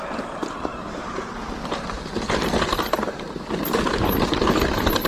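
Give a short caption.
Cube Stereo Hybrid 140 TM electric mountain bike ridden over a rough dirt and stone singletrack: steady tyre noise on the dirt, with frequent knocks and rattles from the bike as it goes over bumps and rocks.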